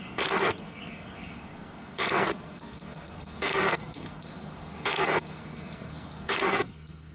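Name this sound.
banknotes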